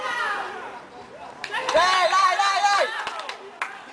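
Several people shouting and yelling outdoors, loudest and most overlapping from about one and a half to three seconds in, with a brief thump near two seconds.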